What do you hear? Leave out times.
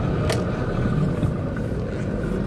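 Inside the cab of a MAN concrete mixer truck on the move: steady diesel engine and road rumble.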